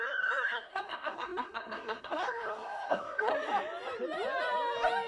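Several people laughing at once in overlapping peals, collaged into a laugh track. A high, held shriek of laughter opens it, rapid cackling follows about half a second in, and another long held laugh comes near the end.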